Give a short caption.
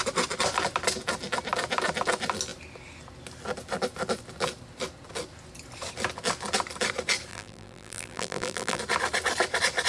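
Close-miked eating sounds: chewing okra with small wet, crunchy clicks.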